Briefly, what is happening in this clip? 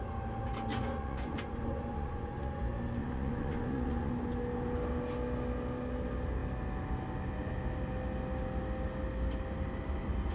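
Running sound of a JR East E231-series commuter train heard inside a motor car. The traction motors whine and rise slowly in pitch as the train accelerates from about 65 to over 90 km/h, over a steady rumble of wheels on track.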